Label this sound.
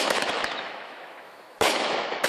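fireworks battery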